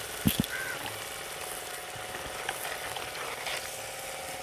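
A steady motor hum with a few pitched lines, and two dull knocks about half a second in.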